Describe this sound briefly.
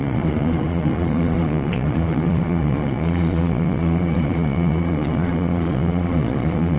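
Steady low mechanical hum with a thin high whine over it, unchanging throughout. A few faint short clicks of chewing and the fork come through now and then.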